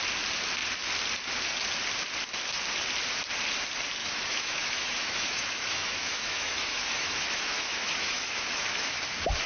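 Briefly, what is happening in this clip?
Steady rain falling on grass, bare earth and puddles: an even hiss full of small drop impacts.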